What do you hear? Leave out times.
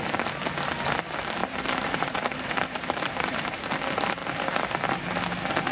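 Steady heavy rain falling, an even hiss of drops pattering on the ground and roofs.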